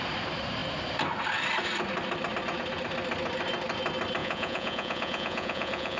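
Eicher 188's 18 hp single-cylinder air-cooled diesel engine idling with an even, rapid beat, which comes through more clearly about one and a half seconds in.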